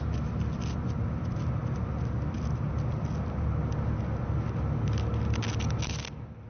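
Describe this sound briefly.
An engine running steadily with a low rumble, overlaid by clicks and scraping from the phone being handled.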